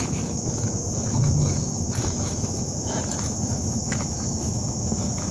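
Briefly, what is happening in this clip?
Steady high-pitched chorus of crickets, with footsteps on a paved road and rumble of the moving handheld microphone underneath.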